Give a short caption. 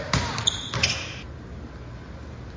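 A volleyball being struck back and forth, each hit a sharp slap of hands or forearms on the ball that rings on in the large gym's echo, about five hits.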